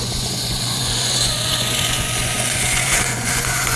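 A printed cardboard insert sliding out of a clear plastic watch display box: a continuous scraping rustle of card against plastic, with a few small clicks.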